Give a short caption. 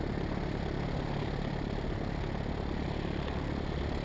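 Piper Cherokee's four-cylinder Lycoming engine and propeller running steadily, heard from outside the airframe at the tail.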